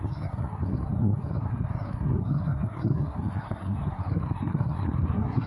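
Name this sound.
wind noise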